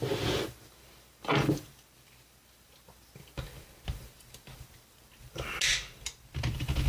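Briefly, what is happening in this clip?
Handheld manual can opener clicking and clacking irregularly as it is worked around the top of a Pillsbury refrigerated dough tube, struggling to cut it open.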